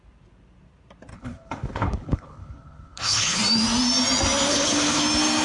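A few handling knocks and clicks. Then, about three seconds in, an electric motor starts abruptly, its whine rising as it spins up, and runs on steadily at a high pitch.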